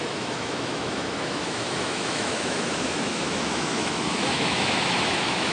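Swollen floodwater rushing through an open storm-drain channel, a steady, loud churning of turbulent water that grows a little louder and brighter about three and a half seconds in.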